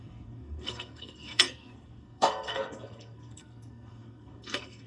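Water poured into a pressure cooker of rice and minced mutton, splashing in three short pours, with a steady low hum underneath.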